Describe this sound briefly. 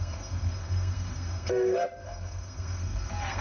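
Miniature steam locomotive rolling slowly onto a turntable.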